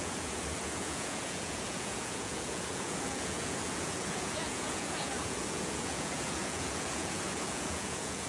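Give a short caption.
Steady rushing hiss of a rocky mountain stream, water pouring over boulders in small cascades.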